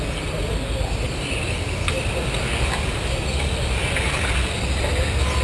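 Electric 1/10-scale RC formula cars running on the track, a faint rising and falling whine from their motors and tyres over a steady low rumble, with a single click about two seconds in.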